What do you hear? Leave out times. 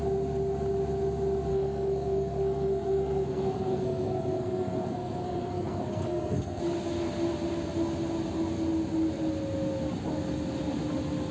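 Cabin noise of a LiAZ 529265 city bus under way: engine and tyre rumble under a steady whine. The whine's pitch rises a little, holds.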